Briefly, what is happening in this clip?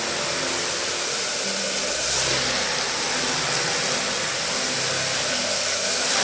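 Water spraying hard from a hand-held cleaning wand onto a soaked rug: a steady hiss of spray over the even running of the machine driving it.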